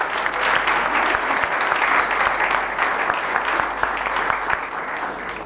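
Audience applauding: many hands clapping together, thinning out to a few scattered claps near the end.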